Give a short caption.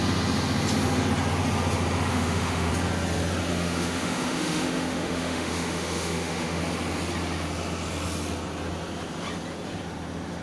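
Volvo truck towing two side-tipper trailers drives past.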